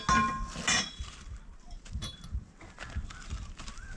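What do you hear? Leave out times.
Metal frame bars clanking against each other as they are handled.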